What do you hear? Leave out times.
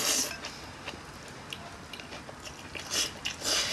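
A person eating instant noodles.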